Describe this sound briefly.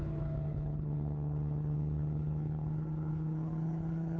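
Supercharged straight-six of a BMW 325i E36 Compact race car heard from the cockpit under hard acceleration.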